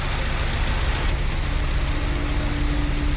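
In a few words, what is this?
engine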